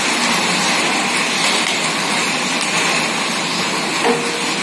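Thick cake batter being poured and scraped from a bowl into a paper-lined metal cake tin: mostly a faint steady hiss, with a sharp click about two seconds in and a small knock with a short ring a little after four seconds.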